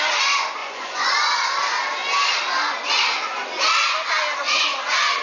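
Many young children's voices shouting together, loud and high-pitched, in phrases that dip briefly every second or so.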